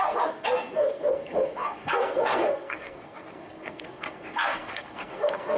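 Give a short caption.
Dogs barking and yipping during rough play, in repeated clusters of short calls with pauses between them.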